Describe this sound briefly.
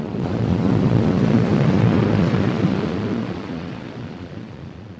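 Sea waves on a sandy beach.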